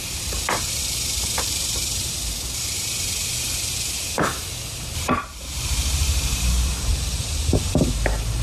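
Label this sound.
knocks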